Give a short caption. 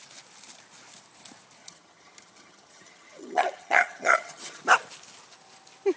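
Dog barking.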